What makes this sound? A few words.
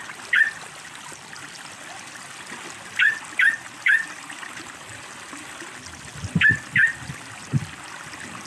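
bulbul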